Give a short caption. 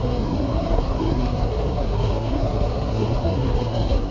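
2006 Suzuki DR650SE's single-cylinder four-stroke engine running steadily at cruising speed, with wind rushing over the helmet-mounted camera's microphone.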